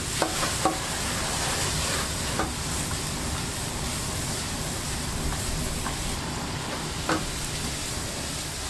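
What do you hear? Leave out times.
Food sizzling and frying in a hot pan.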